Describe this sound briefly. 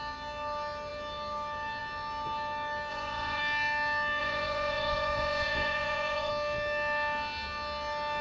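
Sentry 40V2T two-tone outdoor warning siren sounding at full speed during a test.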